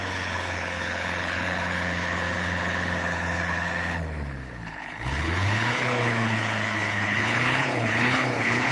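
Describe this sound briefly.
Fiat 1.9 TD four-cylinder turbodiesel of a homemade 4x4 tractor, worked hard through deep mud. It idles briefly.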